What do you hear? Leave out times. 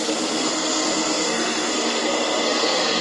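Dense, noisy wash of distorted sound closing a shoegaze rock track, steady in level.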